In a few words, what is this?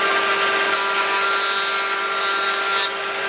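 jointer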